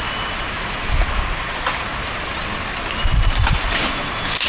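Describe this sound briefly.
Footsteps and rustling through forest undergrowth.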